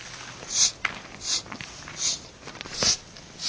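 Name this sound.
scraping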